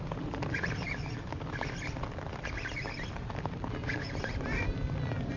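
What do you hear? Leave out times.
A largemouth bass being fought on a baitcasting reel: the reel being cranked and the hooked fish splashing at the surface, over steady rain and wind on the microphone.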